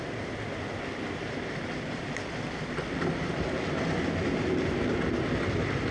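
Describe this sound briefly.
Model freight train running along the layout's track: a steady rumble and rattle of wheels on rails that grows louder as the wagons come close.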